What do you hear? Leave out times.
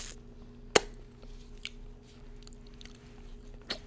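Close-miked mouth sounds and rubbing of a blue nitrile glove held to the lips.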